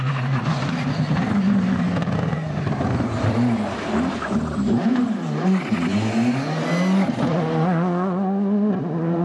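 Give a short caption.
Škoda Fabia Rally2 rally car's turbocharged four-cylinder engine revving hard at full throttle, its pitch climbing and dropping again and again through quick gear changes.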